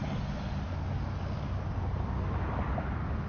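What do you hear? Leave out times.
Cadillac CTS-V coupe's supercharged 6.2-litre V8 running at low speed, a steady low rumble.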